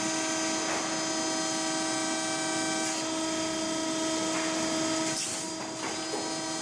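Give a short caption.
Hydraulic press power unit running: a steady pump whine with overtones, broken by several louder rushes of hiss, while the system pressure on the gauges climbs.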